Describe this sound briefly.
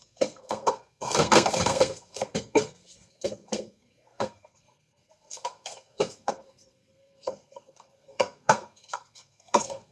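Plastic sport stacking cups being rapidly stacked and unstacked on a table: quick clattering clicks and knocks as the cups slide together and tap down, coming in several fast bursts separated by short pauses.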